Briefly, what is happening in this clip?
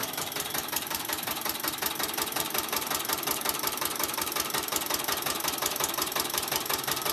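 Engine-driven sugarcane juice crusher running, its engine going with a rapid, even knocking beat as stalks are fed through the steel rollers.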